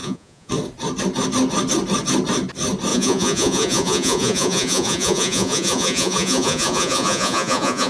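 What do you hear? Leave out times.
Fine-toothed hand saw blade sawing back and forth through a black plastic threaded collar held in a vise, in fast, even strokes.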